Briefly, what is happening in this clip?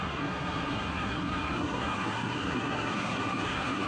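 BNSF freight train's diesel locomotives approaching and passing, growing steadily louder.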